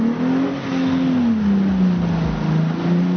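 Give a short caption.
Lifted Jeep Wrangler Unlimited JK's engine revving as it churns through mud, its pitch climbing and falling several times. Under it runs a steady rushing noise of spinning tyres and spraying mud.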